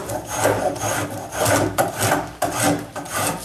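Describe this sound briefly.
Spokeshave cutting along a beech table leg in repeated quick strokes, a dry rasping sound of the blade shaving the wood.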